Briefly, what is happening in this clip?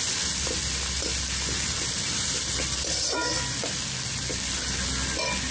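Sliced onions sizzling in hot oil in a large iron kadai as a metal spatula stirs them.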